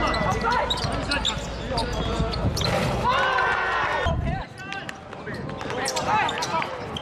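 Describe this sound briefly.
Basketball game: a ball bouncing on the hard court with sharp knocks throughout, among players' and onlookers' shouts and talk.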